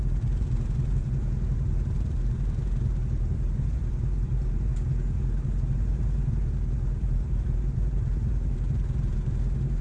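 ATV engine running steadily at low throttle: a deep, even rumble with no revving.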